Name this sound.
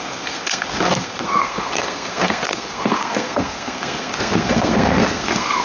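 rifle shot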